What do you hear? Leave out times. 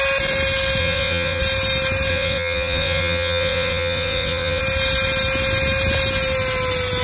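Handheld rotary tool running at high speed with a steady whine.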